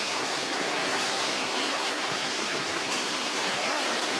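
A steady, even hiss of outdoor background noise with a few faint ticks in it.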